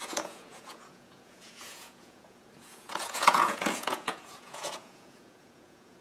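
Clear plastic blister packaging crinkling and rubbing in the hands as it is picked up and turned over, in irregular bursts, loudest between about three and five seconds in.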